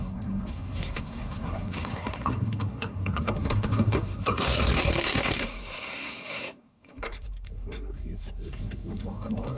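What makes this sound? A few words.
impact wrench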